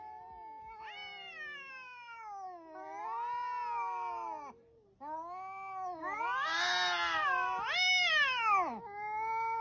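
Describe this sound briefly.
Cats yowling at each other in a face-off.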